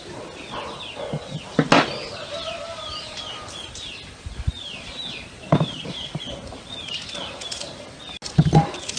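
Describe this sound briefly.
Sharp clicks and knocks of a knife, plates and a glass bowl handled on a table while an onion is cut into chunks. Birds chirp repeatedly in the background.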